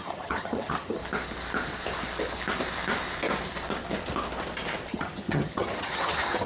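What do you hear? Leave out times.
Weimaraners licking and smacking at whipped cream from an aerosol can: a run of quick, irregular wet mouth clicks.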